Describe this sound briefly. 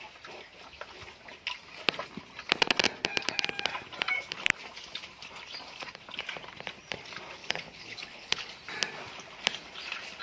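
Farmyard chickens.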